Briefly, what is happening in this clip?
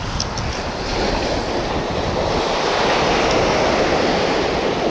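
Surf washing onto a beach, swelling and easing as the waves come in, with wind rumbling on the microphone.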